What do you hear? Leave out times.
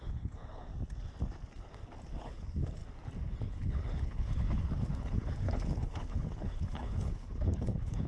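Mountain bike ridden fast down loose dirt singletrack: a constant low rumble of tyres and wind on the microphone, with irregular rattles and knocks as the bike jolts over the rough trail.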